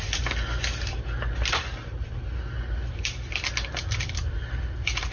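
Scattered light clicks and taps of paper and card being handled and pushed into place by hand, over a low steady hum.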